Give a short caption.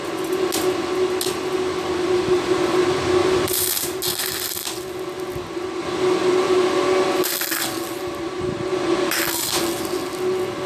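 Stick-welding arc crackling and spitting as an electrode is run along a joint in thin 1.5 mm steel square tube, laid in short stop-start runs so as not to burn through the thin wall. A steady hum runs beneath.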